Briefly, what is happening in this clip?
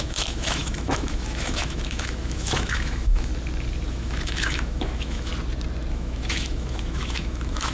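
Liquid-starch slime being kneaded and squeezed by hand, giving a string of small sharp pops and crackles as trapped air bursts.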